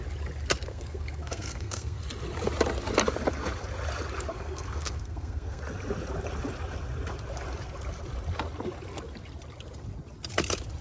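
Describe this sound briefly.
Sea water sloshing and gurgling among shoreline rocks in a steady wash that swells and eases.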